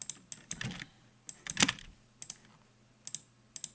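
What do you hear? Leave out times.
Computer keyboard keys and mouse buttons clicking at an irregular pace, with a few harder key presses among lighter taps. A faint steady low hum runs underneath.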